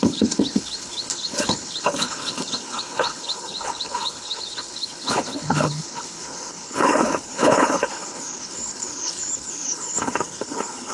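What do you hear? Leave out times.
Bamboo stakes being hammered into sandy ground.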